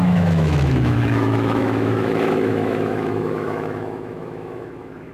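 Propeller aircraft flying past: the engine note drops in pitch as it passes, about a second in, then fades steadily as it flies away.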